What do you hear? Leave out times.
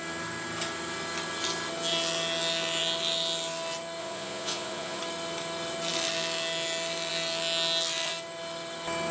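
Nisino combination jointer-planer running with a steady motor and cutterhead whine. Several times the whine gives way to a louder rasping as a board is pushed over the spinning cutterhead and its face is planed off.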